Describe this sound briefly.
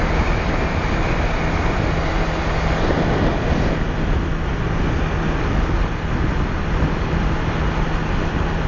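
Honda Rebel 300's single-cylinder engine running steadily at riding speed, with road and wind noise.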